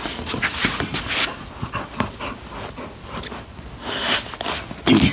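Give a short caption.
A puppy tugging on a jute tug pillow, breathing hard and panting with its jaws on the pad.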